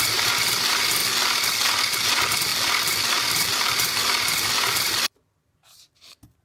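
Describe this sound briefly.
Electric hand mixer running steadily in three long stretches with short pauses between, its beaters whipping egg whites and sugar in a bowl into meringue foam.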